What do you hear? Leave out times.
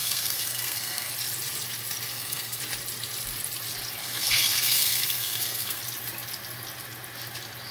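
Hot frying oil sizzling in a pot as fried whiting pieces are lifted out.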